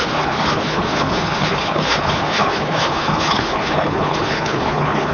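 Foam sponge brush rubbing and scraping Mod Podge over the faceted resin drills of a diamond painting, with many small scattered clicks and one sharper click a little past halfway. A steady low hum runs underneath.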